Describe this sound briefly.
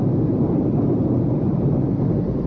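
Istobal in-bay automatic car wash's dryer blowers running, a loud steady rush of air.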